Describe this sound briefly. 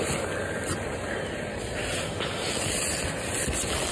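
Steady whoosh of a yard inflatable's blower fan running as the inflatable fills, with a few light clicks of handling.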